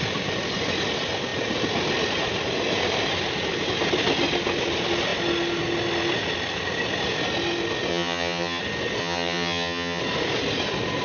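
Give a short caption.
Express passenger trains running through a station at speed: the coaches rumble and clatter over the rail joints throughout.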